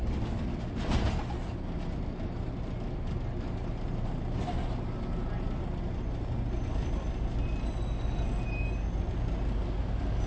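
Scania OmniCity bus heard from inside the saloon while driving: a steady diesel engine and road rumble, with a short air hiss about a second in.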